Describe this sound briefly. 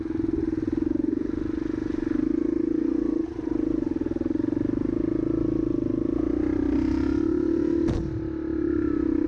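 Motorcycle engine running while riding slowly over rough garden paths. Its pitch rises and falls with the throttle, with several brief dips where the throttle is eased off.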